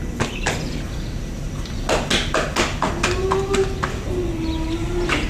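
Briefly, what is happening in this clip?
Kitchen handling sounds while making roti: scattered light knocks.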